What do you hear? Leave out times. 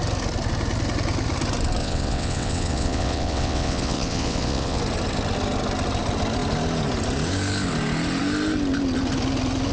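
Ural Tourist sidecar motorcycle's flat-twin engine running and pulling away.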